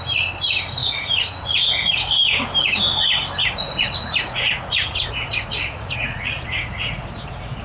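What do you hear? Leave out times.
Backyard birds singing and chirping throughout, with rapid runs of repeated notes, over a steady high insect buzz.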